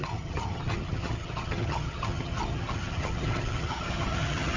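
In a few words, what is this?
horse hooves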